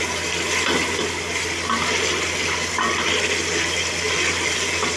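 Beef masala frying in oil in an aluminium pressure-cooker pot, sizzling as a black spatula stirs it. The spatula scrapes and knocks lightly against the pot a few times. The masala is being fried until the tomatoes break down and the oil separates.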